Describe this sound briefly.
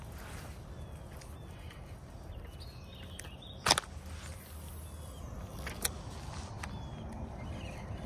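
Outdoor riverbank ambience with birds chirping faintly throughout.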